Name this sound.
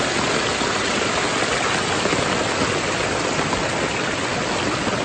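rain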